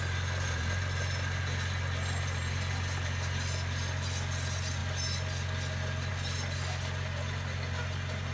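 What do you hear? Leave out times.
Komatsu D20A crawler bulldozer's diesel engine running at a steady, even drone as the dozer pushes gravel with its blade.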